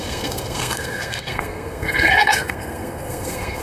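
A three-day-old goat kid bleats once, a short high call about two seconds in.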